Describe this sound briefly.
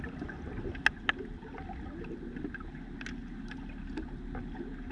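Underwater ambience picked up by a submerged camera.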